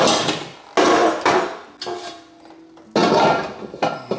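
Hard metal-on-metal strikes, three in all, at the start, about a second in and about three seconds in, each ringing out briefly afterward, like hammer blows on steel.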